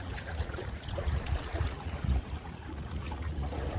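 Small waves lapping and trickling against a rock riprap shoreline, with an uneven low rumble of wind on the microphone.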